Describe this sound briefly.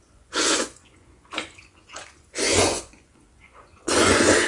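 Jjapagetti black-bean instant noodles slurped up from chopsticks in a series of loud sucking slurps.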